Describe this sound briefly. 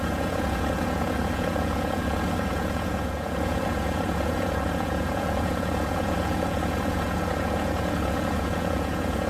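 Twin Wright R-2600 radial engines of a North American B-25 Mitchell bomber running steadily as it taxis, an even, unbroken drone.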